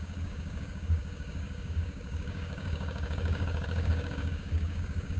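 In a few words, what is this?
motorcycle engine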